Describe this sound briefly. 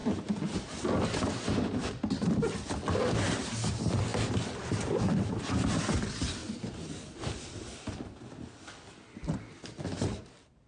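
Cardboard packing being handled and pulled out of a large shipping box.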